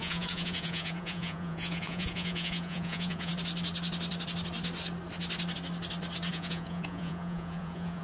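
Sandpaper rubbed in quick back-and-forth strokes over the dry surface of a white clay chicken figurine, smoothing it. The strokes thin out about six and a half seconds in, over a steady low hum.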